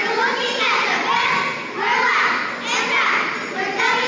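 A squad of young cheerleaders shouting a cheer together in unison, high children's voices in phrases about a second apart, echoing in a large gym.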